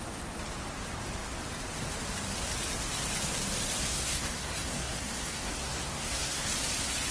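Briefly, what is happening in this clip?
Water jets of a floor fountain splashing down onto wet paving stones.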